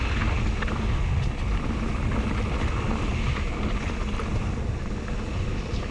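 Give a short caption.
Mountain bike riding down a dirt and leaf-strewn trail: steady wind rushing over the microphone along with tyre noise on the dirt, and scattered short rattles and knocks as the bike goes over bumps.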